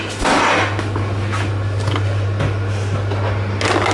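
A kitchen drawer or cupboard being worked: one short sliding rush about half a second in, followed by a few faint knocks. Near the end come rustling and clicks as items are packed into a lunch bag. A steady low hum runs underneath.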